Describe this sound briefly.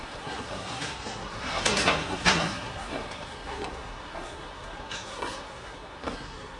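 Train wheels clattering over rail joints and points.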